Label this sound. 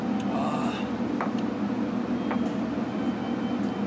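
noodle slurping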